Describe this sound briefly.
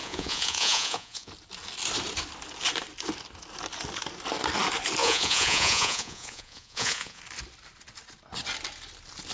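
Packing material being torn and crumpled as a boxed wheel is unpacked: irregular rustling, crinkling and ripping, with short pauses between bursts of handling.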